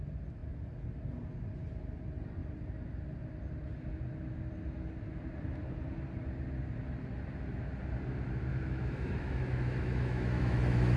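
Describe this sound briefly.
Road traffic: a steady engine hum.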